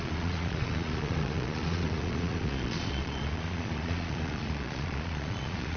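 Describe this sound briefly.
Steady low rumble of city road traffic, with faint passing engine notes and a few faint ticks.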